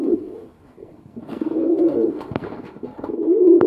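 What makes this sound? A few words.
pigeon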